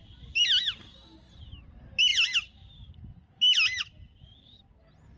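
Young Alexandrine parakeet giving four harsh squawks, each with a wavering pitch, spaced a second or so apart.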